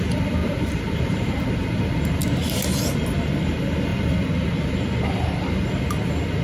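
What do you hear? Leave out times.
A metal spoon clinking against a ceramic bowl now and then while stirring and scooping rice soup, over a steady low rumble.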